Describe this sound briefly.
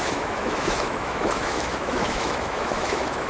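Steady rushing of a shallow river current.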